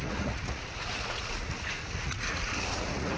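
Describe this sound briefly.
Wind buffeting the microphone over choppy sea washing against a small boat.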